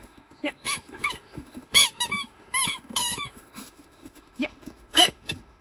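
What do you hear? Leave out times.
Squeaky rubber toy ball squeaking again and again as a Pomeranian puppy bites and chews it: about twenty short, high squeaks at an uneven pace, some in quick runs of two or three.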